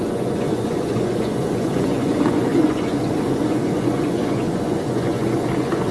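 Water running steadily from a sink faucet and splashing through dreadlocks as hands work them under the stream, rinsing until the water runs clean.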